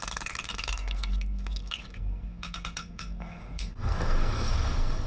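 A spoon stirring a drink in a cup, clinking rapidly against the side for about the first second, then a few scattered single clinks; the lemon iced-tea powder is not dissolving. A low steady hiss takes over about four seconds in.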